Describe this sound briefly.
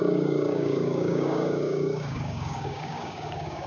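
Yamaha NMAX 155 scooter's single-cylinder engine running steadily.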